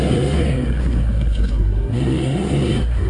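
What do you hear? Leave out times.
GMC Syclone's turbocharged V6, heard from inside the cab on an autocross run.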